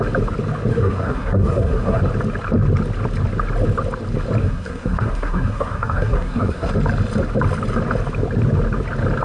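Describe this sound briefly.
Lake water rushing and splashing against the plastic hulls of a Hobie Tandem Island trimaran under sail.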